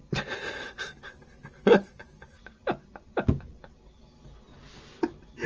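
A person's short, breathy gasps of delight, about half a dozen spread a second or so apart, the loudest near the two-second mark.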